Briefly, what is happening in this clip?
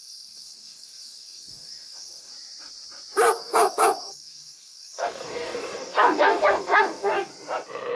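Dogs barking.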